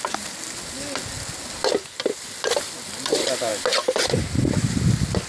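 Metal slotted spoon stirring a thick egg masala in an aluminium pot, scraping and knocking against the pot's side about ten times, over a low sizzle.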